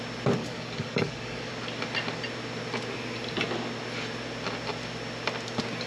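Sharp knocks and clicks of hand-tool work on the header as it is forced apart with wedges. Two loud knocks come about half a second and a second in, then lighter scattered ticks, over a steady low hum.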